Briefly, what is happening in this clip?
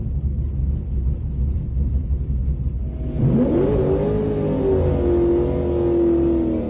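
Drag car's engine heard from inside the car, idling with a low steady drone and blipped up briefly a few times.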